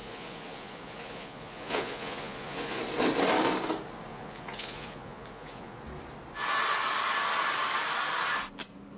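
Masking tape and a painting tool rubbing on a stretched canvas: uneven rubs and scrapes, the loudest about three seconds in, then a steady scrape lasting about two seconds from about six seconds in as a tool is drawn along the canvas.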